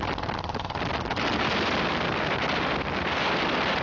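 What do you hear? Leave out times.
Royal Enfield motorcycle's single-cylinder engine running steadily on the move.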